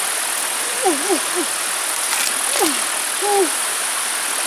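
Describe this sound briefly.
Shallow river running over stones, a steady rushing hiss.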